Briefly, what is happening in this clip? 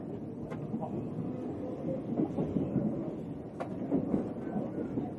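Running rumble of the Thunderbird limited express electric train, heard inside the passenger car, with a few scattered sharp clicks.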